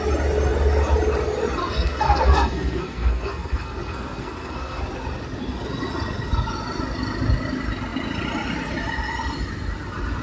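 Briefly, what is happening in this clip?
A bus driving off a small vehicle ferry.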